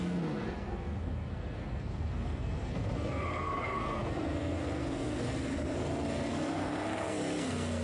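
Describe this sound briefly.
Classic car engines running and revving as the cars drive past, the pitch rising and falling with the throttle.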